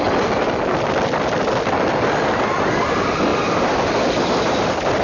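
Mine-train roller coaster running along its track, a steady rush of wheel rumble and wind over the microphone, with faint rider voices about halfway through.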